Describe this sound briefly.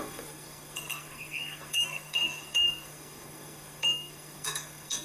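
Metal teaspoon clinking against a ceramic tea cup and saucer.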